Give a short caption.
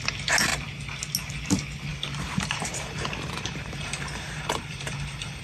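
Paper-crafting handling sounds: light clicks and taps of fingers and metal tweezers on a paper notebook page as a sticker is pressed down.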